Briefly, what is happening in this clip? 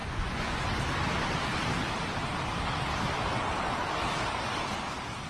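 Erupting volcano: a loud rushing roar that swells and fades in slow waves.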